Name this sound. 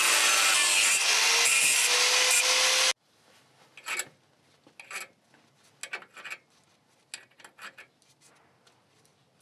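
angle grinder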